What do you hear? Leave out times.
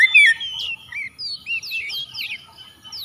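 Oriental magpie-robin singing: phrases of loud, varied whistles, slurs and chirps, broken by short pauses.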